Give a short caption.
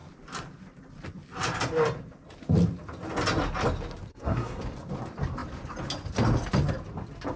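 Harnessed draft horses moving about in a barn: scattered knocks, scuffs and rustles.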